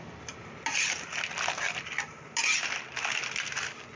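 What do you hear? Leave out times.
Metal spatula turning a wok full of crabs, cockles, shrimp and corn in sauce, the shells clattering and scraping against the wok.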